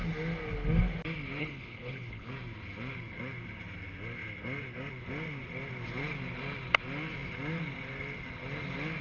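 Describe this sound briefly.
Yamaha Nytro snowmobile's four-stroke three-cylinder engine revving up and down again and again as the sled is ridden through deep powder, with a few short sharp knocks along the way.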